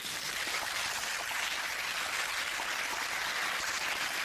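An audience starts applauding, a dense steady clapping of many hands.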